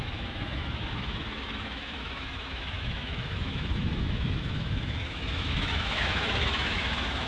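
Peppercorn A1 Pacific steam locomotive 60163 Tornado working hard in the distance with its train, a steady noisy roar of exhaust that grows louder about five and a half seconds in as the engine draws nearer.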